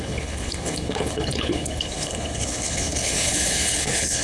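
A few faint clicks and taps of lens parts being handled as a CCTV zoom lens barrel is taken apart, at low level.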